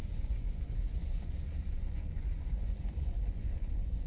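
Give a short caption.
Low, steady rumble of a vehicle driving on a gravel road, heard from inside the cab.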